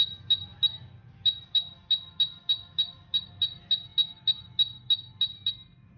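UNI-T UT387E wall scanner beeping, about three short high beeps a second, its alarm that it has detected metal behind the wall. The beeping breaks off briefly about half a second in and stops about five and a half seconds in.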